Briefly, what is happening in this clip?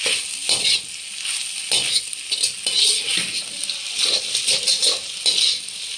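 Perforated metal spatula stirring and scraping through grainy semolina halwa in a metal pot, with a steady gritty hiss and irregular scraping strokes and clicks of metal on metal.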